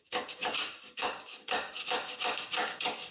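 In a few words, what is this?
screwdriver scraping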